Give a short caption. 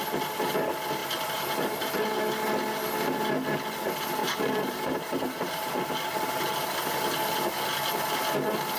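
Hollander beater running: its electric motor turns the beater roll, which churns flax fibre and water in the trough with a loud, steady hum over a constant grinding, rubbing noise.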